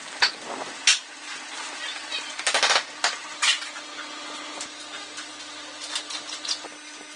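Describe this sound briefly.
Pneumatic brad nailer firing nails into small wooden pieces: sharp shots at irregular intervals, sometimes several in quick succession, over a faint steady hum.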